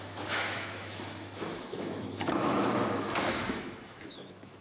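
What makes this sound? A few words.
songbird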